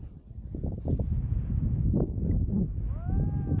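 Wind buffeting a camera microphone while a snowboard rides through deep powder: a heavy low rumble with scattered knocks and a faint hiss of snow. Near the end, a short call rises and falls in pitch.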